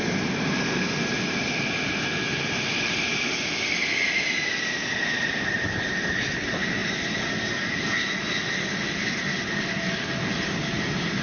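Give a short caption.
F-16 fighter jet engine running on the ground.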